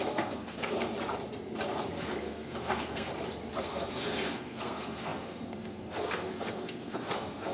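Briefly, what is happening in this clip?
Crickets chirping steadily, with repeated squirts of milk from hand-milking a cow hitting the frothy milk in a plastic bucket.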